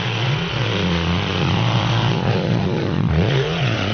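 Small Honda CRF trail bike's four-stroke single-cylinder engine being ridden hard, its revs rising and falling as the rider works the throttle, with a sharp drop about three seconds in before it climbs again.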